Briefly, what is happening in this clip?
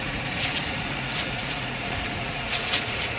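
2015 Chevrolet Silverado pickup's engine idling steadily, with a few short, light clicks over it.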